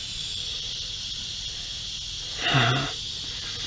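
Steady high-pitched chorus of night insects, an unbroken hiss-like drone. About two and a half seconds in, a man gives a brief low murmur.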